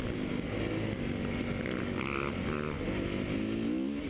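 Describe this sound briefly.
Enduro dirt bike engine under way on a rough trail, its note rising and falling with the throttle.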